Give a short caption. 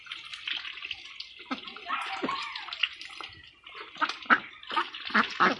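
A flock of domestic ducks dabbling at a shared bowl of wet feed: a busy, wet clatter and slurping of many bills in quick irregular strokes.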